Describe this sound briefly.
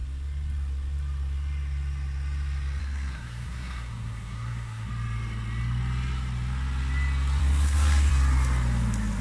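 Off-road 4x4 engines working hard in low gear.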